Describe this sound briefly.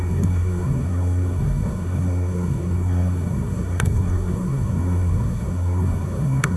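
A motor running steadily with a low, evenly pulsing drone throughout, with a few sharp clicks over it.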